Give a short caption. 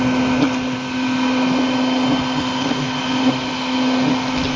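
Vacuum motor running steadily with a constant droning hum, pulling air through a corrugated hose set at a bald-faced hornet nest to suck up the hornets. Light ticks come through now and then over the hum.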